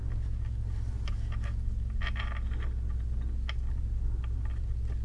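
Fingers rustling and lightly scraping as they tie a knot in waxed linen cord near the beads, with a few small clicks, over a steady low hum.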